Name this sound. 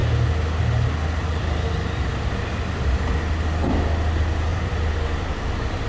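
diesel engine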